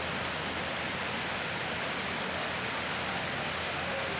E 53rd St, New York, NY, USA - Artificial Waterfall at 601 Lex Ave
Sounds from the artificial waterfall at 601 Lex Ave recorded at street level, with sounds of traffic bleeding into the sounds of the water.
This waterfall is relatively new and substitutes the original and much bigger artificial waterfall/fountain designed by Hideo Sasaki in the 1970s. The original goal of this waterfall feature was to "mask much of the street noise and add to the feeling that the passerby is free from the congestion of the street (1977)."